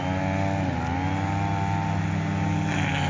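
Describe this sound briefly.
Husqvarna 542RBS 42 cc two-stroke backpack brush cutter spinning square 2.4 mm nylon line through grass.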